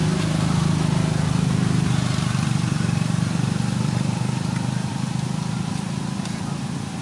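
Steady low engine hum from a running motor vehicle, slowly fading toward the end.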